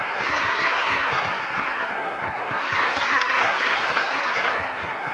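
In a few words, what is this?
audience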